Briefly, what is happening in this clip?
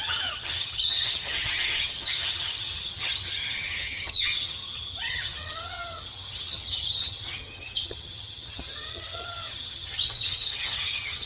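Baby long-tailed macaque crying.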